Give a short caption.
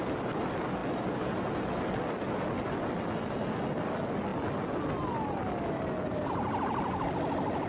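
Motorcycle engine running at speed under heavy wind noise, its pitch rising and falling with the revs.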